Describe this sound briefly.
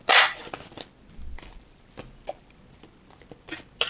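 Tarot cards being handled and drawn from the deck.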